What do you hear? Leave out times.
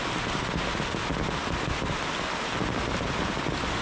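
Steady rain pattering on leaves and a wet dirt path, an even, dense hiss of drops.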